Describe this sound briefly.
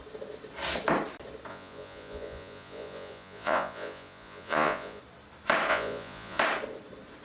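Kitchen knife chopping peeled carrots on a wooden cutting board.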